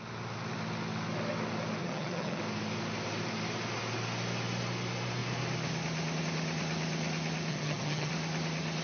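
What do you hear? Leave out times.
Band sawmill running with a steady mechanical drone while sawing a large trembesi log.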